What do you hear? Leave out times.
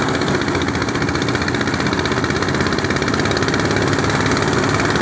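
Portable engine-driven rice thresher running steadily at a constant loud level.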